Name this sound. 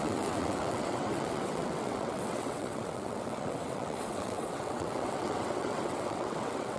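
ocean waves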